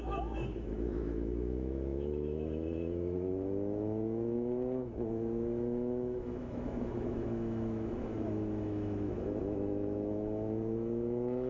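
Kawasaki Z900's inline-four engine accelerating: its pitch climbs steadily, dips sharply at a gear change about five seconds in, then climbs again, with a second short dip shortly before the end and a final rise.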